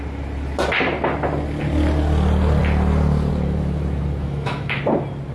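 A 10-ball break shot: about half a second in, the cue strikes the cue ball and it smashes into the rack, giving several sharp clacks as the balls scatter. This is followed by a low steady sound of balls rolling across the table, then a few more clacks of balls hitting each other or the rails near the end.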